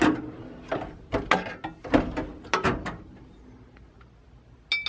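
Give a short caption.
Hammer tapping a screwdriver used as a punch to drive the old ball bearing out of a Singer PA 10-8 sewing machine motor housing. Sharp metallic taps, some with a short ring.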